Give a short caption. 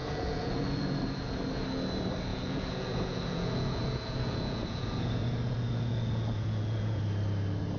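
Motorcycle engine running at road speed, its note slowly rising and falling with the throttle, under a steady rush of wind noise.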